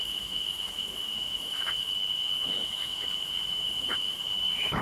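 An insect trilling steadily at one high pitch, with a sharp knock near the end.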